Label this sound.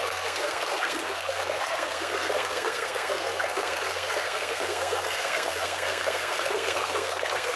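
stream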